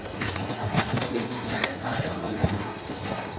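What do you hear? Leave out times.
Indistinct voices of people talking nearby.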